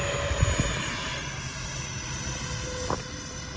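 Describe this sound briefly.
Electric ducted fan of a Fly Fans JAS-39 Gripen 70 mm RC model jet whining on a low pass.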